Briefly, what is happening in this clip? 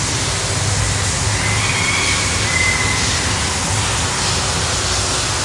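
Steady rushing wind noise on the microphone.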